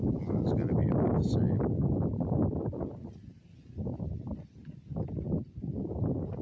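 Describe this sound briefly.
Wind buffeting the microphone in irregular gusts.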